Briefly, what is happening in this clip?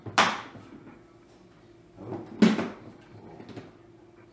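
Kitchen containers and utensils being handled on a counter while a breading mixture is set up: a few scattered knocks and clatters.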